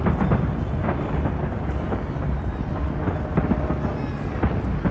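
Fireworks exploding in quick succession: a continuous low rumble of booms with many sharp bangs and crackles at irregular intervals.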